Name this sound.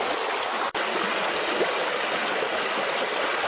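stream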